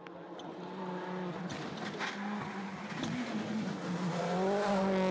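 Rally car engine coming closer at speed, its note climbing through the gears and getting steadily louder, with a few sharp cracks along the way.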